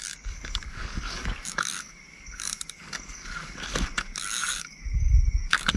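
Crickets chirping steadily, with scattered clicks and brief rustling from handling, and a low thump about five seconds in.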